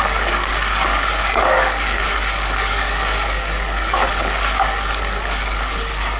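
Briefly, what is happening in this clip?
Sliced onions sizzling steadily in hot oil in a pan, with a few short knocks or clicks.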